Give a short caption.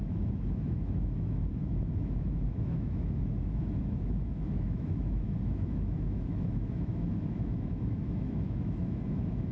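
Steady cabin noise inside a Boeing 757 on approach: an even, low rumble of the jet engines and airflow heard through the fuselage.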